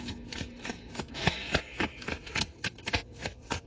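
Deck of tarot cards being shuffled by hand, a quick, irregular run of card clicks and slaps.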